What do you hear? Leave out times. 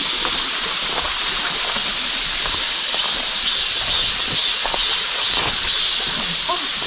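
A steady high hiss of outdoor forest ambience.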